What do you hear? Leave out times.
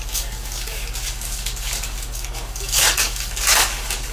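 Foil trading-card pack wrapper crinkling as it is torn open and handled, in a few short rustles over a low steady hum.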